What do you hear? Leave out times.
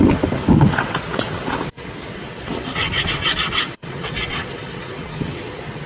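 Crickets chirring in a steady high-pitched drone, with short stretches of faster pulsing chirps now and then. The sound drops out for an instant several times.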